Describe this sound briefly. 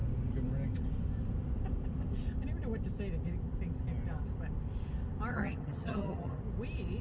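Steady low road and engine rumble inside the cab of a pickup truck driving at highway speed, with people talking over it.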